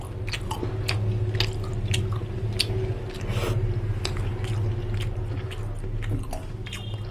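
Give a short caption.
Close-miked wet chewing and mouth smacking of chicken curry and rice, with many short sticky clicks. Fingers squish rice into the oily curry on a steel plate. A steady low hum runs underneath.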